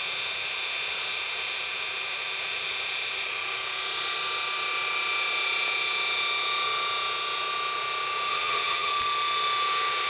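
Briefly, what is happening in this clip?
Early General Electric 9-inch DC electric motor, built for the Bradley GTE electric kit car, running unloaded on 12 volts with a steady whine that holds even throughout.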